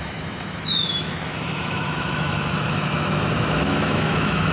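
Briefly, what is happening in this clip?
Road traffic noise with a vehicle engine running close by: a steady low hum under a continuous roadway rush.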